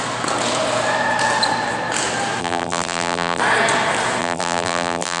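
Badminton rally: sharp racket strikes on the shuttlecock at irregular intervals, with footsteps on the court, over people talking in the background.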